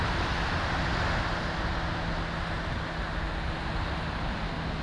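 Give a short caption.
Wind buffeting the microphone in a steady rumble over the wash of surf breaking on the beach.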